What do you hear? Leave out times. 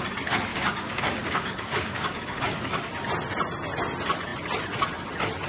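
Paper box erecting machine running, its forming mechanism making a steady, rhythmic clatter of quick repeated clicks over a continuous machine hum.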